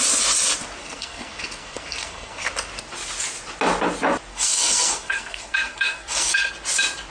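A mouthful of stir-fried ramen noodles slurped in, then a brief louder noise about three and a half seconds in. After that, chopsticks click against the plate again and again as the noodles are shovelled from the lifted plate into the mouth.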